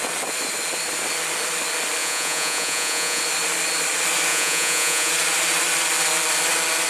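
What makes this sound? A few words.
drone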